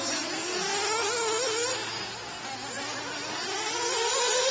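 High-revving buzz of small nitro engines in 1/8-scale off-road RC buggies. The pitch rises and falls with the throttle, then climbs and grows louder toward the end.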